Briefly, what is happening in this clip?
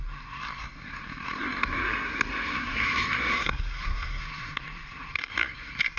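Motocross bike engine revving up and dropping back again and again as the rider works the throttle around the dirt track, heard from a helmet-mounted camera with wind on the microphone and a few sharp knocks from bumps.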